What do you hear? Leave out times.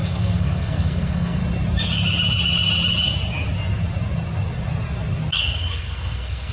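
Several high-pitched animal calls.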